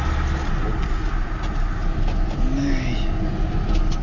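GAZelle Next light truck driving, with a steady low engine and road rumble. There are a few light knocks, and a short rising-and-falling tone about two-thirds of the way in.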